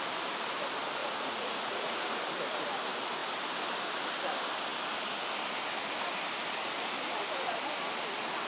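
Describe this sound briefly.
Mountain waterfall with white water cascading over boulders, a steady, even rush of water that holds unchanged throughout.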